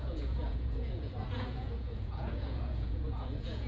椰油村, Koto island - In the convenience store inside
In the convenience store inside, The island's only modern shops